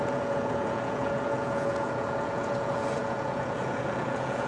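A vehicle engine running steadily, a constant drone with a held hum.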